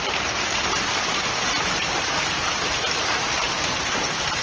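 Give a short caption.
Hailstorm: hail and rain pelting a concrete patio and its furniture, a steady dense hiss of countless small impacts with no let-up.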